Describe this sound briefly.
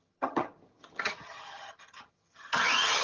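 DeWalt sliding compound miter saw cutting through a block of jatoba hardwood.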